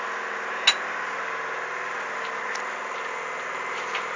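A standing historic locomotive's machinery running with a steady, even hum, broken by one sharp metallic click about half a second in and a couple of fainter ticks later.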